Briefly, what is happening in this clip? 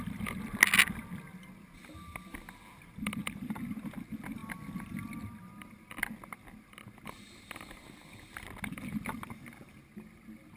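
Scuba regulator exhalations heard underwater.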